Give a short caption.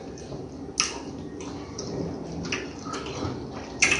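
Eating sounds of fufu and egusi soup: faint wet smacks, squishes and mouth clicks.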